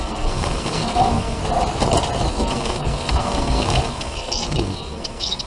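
Handling noise as a wooden bird trap with a wire cage is carried and set down: a steady low rumble with a single knock about one and a half seconds in. Near the end a few short, high chirps from small birds.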